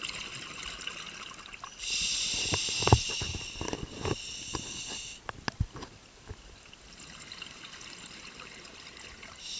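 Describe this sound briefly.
Scuba diver breathing through a regulator underwater.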